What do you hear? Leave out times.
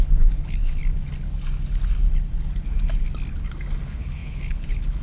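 Water splashing and lapping against an inflatable kayak as it is paddled, over a low steady rumble.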